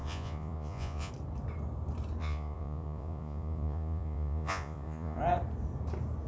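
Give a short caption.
Metal telescope tripod being set up: scattered light clicks and rattles from its legs and leg clamps.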